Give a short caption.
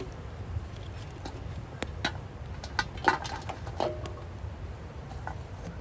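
Tongs and a small metal shovel clinking and scraping as lumps of burning charcoal are set on an aluminium pot lid, with scattered sharp clicks and knocks of coal on metal.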